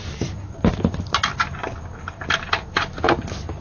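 Handling noise: a scattered series of small clicks and knocks as hands work a USB charging cable and a wireless microphone. The sharpest knock comes about a second in.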